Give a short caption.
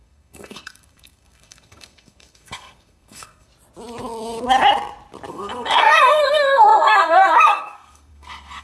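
A dog howling in long calls of wavering pitch, mixed with barks.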